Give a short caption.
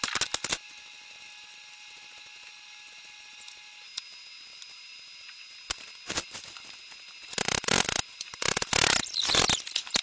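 Peeling potatoes and a courgette: short bursts of quick scraping strokes against the vegetable, separated by pauses.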